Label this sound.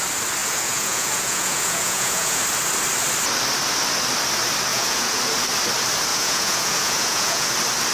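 rain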